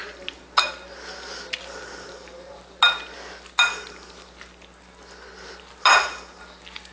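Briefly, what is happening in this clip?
Two metal forks clinking irregularly against a ceramic bowl while tossing wide egg noodles in meat sauce. The clinks are sharp and briefly ringing, some much louder than others, with quieter stirring of the noodles between them.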